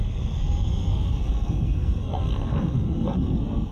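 Wind noise buffeting the microphone, loud and low, over the faint steady sound of an Align T-Rex 760X electric RC helicopter flying at low head speed.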